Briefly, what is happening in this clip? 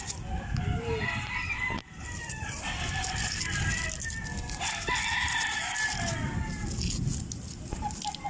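Chickens.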